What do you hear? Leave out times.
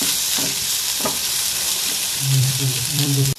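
Spices sizzling in hot oil in a pan, stirred with a spoon that clicks against the pan now and then.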